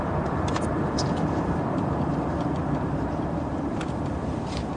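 Steady road and engine noise inside the cabin of a moving 2008 Toyota Camry, with a few faint clicks.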